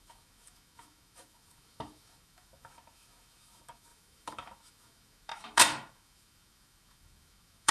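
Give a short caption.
Plastic serving tray being wiped with a paper towel on a stone countertop: faint rubbing and small clicks.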